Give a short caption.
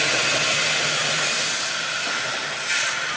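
Manx Electric Railway Car 1, a vintage electric tram, running along the track and moving away, with a steady low hum and rolling noise that fade gradually.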